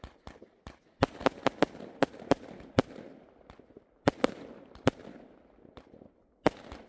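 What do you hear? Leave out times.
Aerial fireworks going off overhead.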